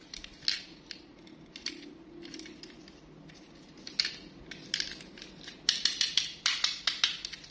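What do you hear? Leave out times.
Plastic toys clattering and rattling against each other as they are handled and moved in a cardboard box, in bursts of quick clicks and knocks, with a low steady hum underneath.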